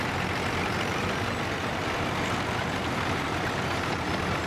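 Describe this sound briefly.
Vintage Caterpillar crawler tractor diesel engine idling steadily.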